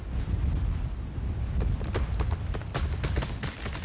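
Tree wood cracking: a quick run of sharp snaps and pops starting a couple of seconds in, over a steady low rumble.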